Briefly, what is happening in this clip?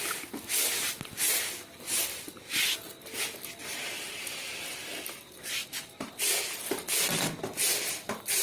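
Baby walker's small plastic wheels rolling and scraping over rough concrete in short, irregular rattling pushes.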